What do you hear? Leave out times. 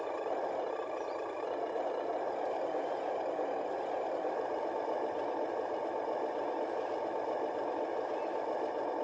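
Radio-controlled model dump truck running its tipping mechanism: a steady mechanical whir with a rattle as the bed lifts and the dirt load tips out.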